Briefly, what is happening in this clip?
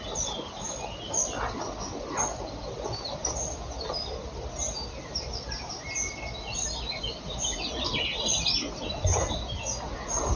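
Woodland birds chirping and calling throughout, many short high notes overlapping, over a low steady rumble.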